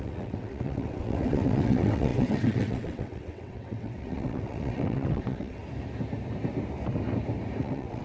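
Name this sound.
passenger train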